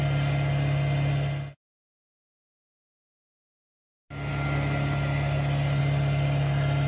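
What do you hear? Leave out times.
Soil-sampling drill rig's engine running steadily with mechanical noise, heard in four separate stretches cut apart by silent gaps; in the later stretches a strong steady low hum sits under the noise.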